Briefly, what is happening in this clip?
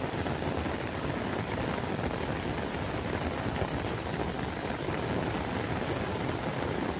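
Heavy rain falling steadily on wet brick paving, grass and trees: a dense, even rush of drops that holds at one level throughout.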